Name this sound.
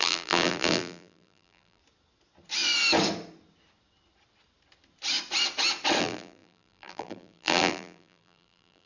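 cordless driver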